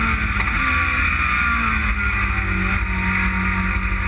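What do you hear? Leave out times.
Onboard sound of an open-cockpit car's engine on a circuit lap, with steady wind rush over the microphone.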